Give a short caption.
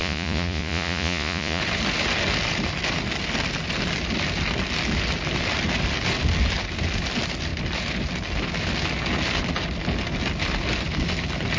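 Heavy rain pelting the windshield and roof of a moving car, heard from inside the cabin, over a steady low rumble of the car on the wet road.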